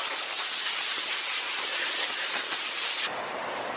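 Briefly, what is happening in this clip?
Pneumatic cutoff tool running on air and cutting the sheet-metal edge of a car door, a loud steady hiss.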